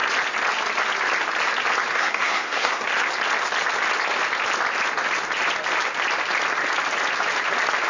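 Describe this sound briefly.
Theatre audience applauding at a curtain call: dense, steady clapping from a large crowd.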